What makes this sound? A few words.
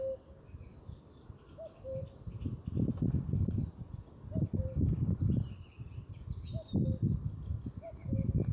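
cuckoo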